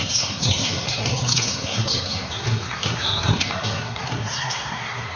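Basketball bouncing on a hardwood court, a low thump about twice a second, with sneakers squeaking on the floor in short high squeals, echoing in a large sports hall.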